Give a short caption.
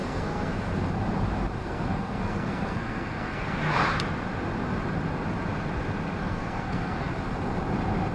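Steady road and engine noise inside a moving car's cabin, tyres rumbling on asphalt.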